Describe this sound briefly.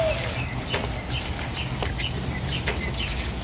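Olde English Bulldogge puppies play-wrestling.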